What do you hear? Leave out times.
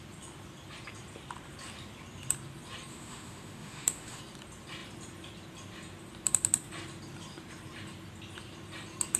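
Computer mouse button clicking.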